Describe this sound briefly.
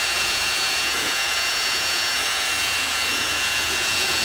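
Power drill spinning a wire-wheel brush against a tractor tire's rubber sidewall, a steady high whine over a scratchy scrubbing hiss, roughing up the rubber around a crack before it is patched.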